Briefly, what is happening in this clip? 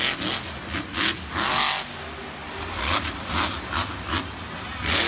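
Monster truck's supercharged V8 revving hard and unevenly, its loudness rising and falling from moment to moment.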